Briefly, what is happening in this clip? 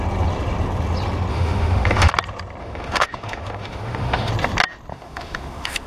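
Riding a bicycle along a city street: a steady low rumble of wind on the microphone and tyres on the road.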